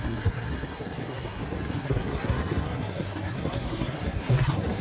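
Motorcycle tricycle under way: the motorcycle engine running, with road noise and wind buffeting the microphone. A short louder surge of the engine comes near the end.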